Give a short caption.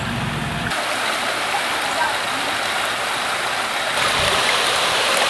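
Shallow river running over rocks, a steady rush of water.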